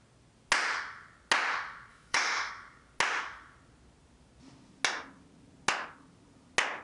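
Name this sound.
hand clap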